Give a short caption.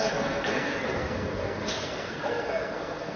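Voices calling out in a sports hall during a wrestling bout.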